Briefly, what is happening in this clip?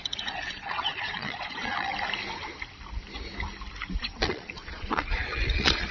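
A snagged fish on the line thrashing and splashing at the water's surface close to the bank; the angler thinks it is hooked in the tail.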